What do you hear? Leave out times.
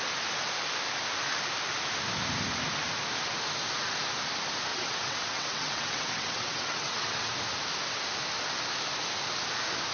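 Steady rainfall, an even continuous hiss of drops.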